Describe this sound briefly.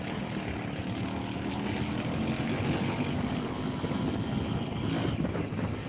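Motorcycle under way on the road: engine running steadily under a constant rush of wind and road noise.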